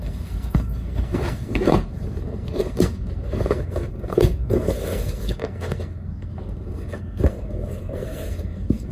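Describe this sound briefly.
Handling noise from the parts of a Louis Vuitton Keepall: stiff coated canvas and a leather-edged base insert with metal studs being picked up and moved about on a table. It comes as scattered sharp clicks and taps.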